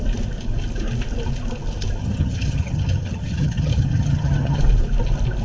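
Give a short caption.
Scuba diver breathing through a regulator underwater.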